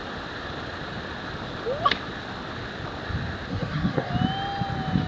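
Two cats, a Scottish Fold and a Singapura, in a fighting standoff: a short rising cat call about one and a half seconds in, then a drawn-out threat yowl that rises and falls over about a second and a half, over a low, irregular growl.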